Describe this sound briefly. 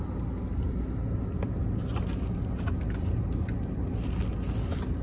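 Steady low hum in the car's cabin.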